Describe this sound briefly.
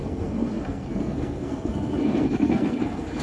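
Shay geared steam locomotive running past.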